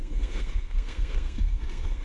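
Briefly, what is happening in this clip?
Wind rumbling on a moving action camera's microphone during a fast descent through deep powder snow, over the steady hiss of the rider sliding through the snow.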